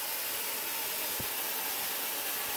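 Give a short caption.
Roidmi Miro high-speed hair dryer blowing a loud, steady rush of air.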